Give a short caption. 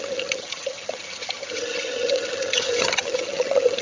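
Muffled underwater sound picked up by a camera beneath the sea: a steady low drone with scattered sharp clicks and pops.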